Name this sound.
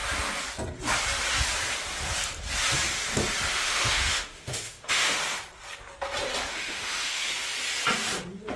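scraping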